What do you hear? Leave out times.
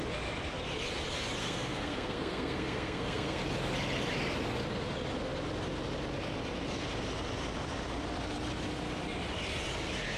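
Onboard sound of a Sodi rental go-kart's engine running under load, its pitch rising and falling a little.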